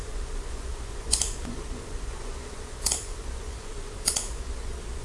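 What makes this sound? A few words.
computer mouse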